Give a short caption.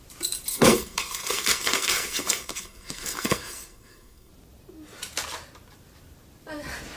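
Close handling noises.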